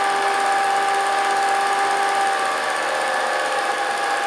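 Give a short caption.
Vintage film projector running.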